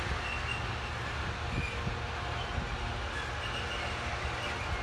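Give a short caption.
Freight train of covered hopper wagons, hauled by a Class 66 diesel locomotive, passing at low speed: a steady low diesel rumble with the running noise of the wagons' wheels on the rails.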